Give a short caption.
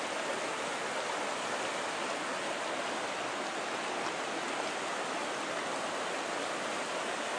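Water of a waterfall rushing steadily, an even noise that neither rises nor falls.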